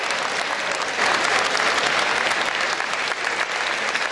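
Ringside audience applauding: many hands clapping in a dense, steady patter.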